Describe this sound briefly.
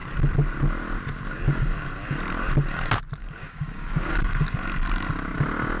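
Dirt bike engine ridden hard off-road, its pitch rising and falling with the throttle, over steady clatter and repeated knocks from the bike.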